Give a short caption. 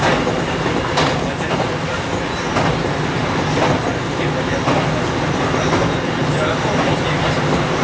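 Train running along the track, heard from inside the car behind the driver's cab. There is a steady rumble of wheels on rail with a low hum, and scattered clicks as the wheels pass over rail joints and points.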